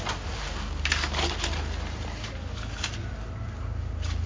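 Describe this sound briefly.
A sheet of paper rustling and crinkling as it is handled and folded into a paper airplane, in short irregular crackles.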